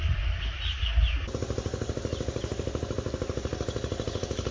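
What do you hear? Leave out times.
Steady low outdoor rumble.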